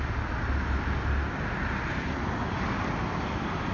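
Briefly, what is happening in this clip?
Road traffic: a steady low rumble of motor vehicles.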